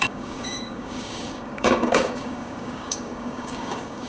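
Frying pan and spatula clinking against a ceramic plate as an omelette is slid out onto it: a light clink, then two sharp clinks a fraction of a second apart, each leaving the plate ringing briefly, and a few faint ticks after.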